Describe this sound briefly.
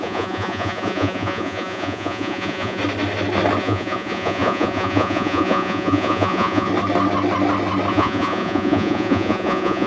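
Electric meat grinder running steadily, its auger crushing bars of soap into crumbs, a crackling grind over a constant motor hum.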